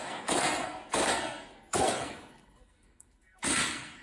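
Six gunshots at an uneven pace, each a sharp crack followed by a long echo in an indoor shooting range.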